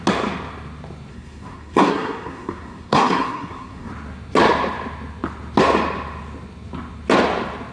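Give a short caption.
Tennis rally in a reverberant indoor hall.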